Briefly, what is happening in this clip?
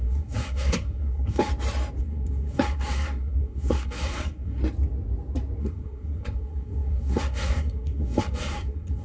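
Kitchen knife cutting squid on a wooden chopping board.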